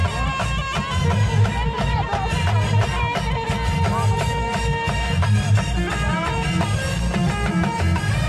Pehlin - Rijeka, Croatia - Jurjevo-Gypsy festival
Jurjevdan Roma Annual Festival